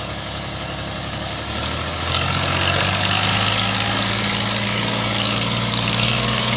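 Al-Ghazi farm tractor's diesel engine running steadily, then revving up about one and a half seconds in and holding high, under load from a trolley piled with sugarcane; it eases off briefly near the end.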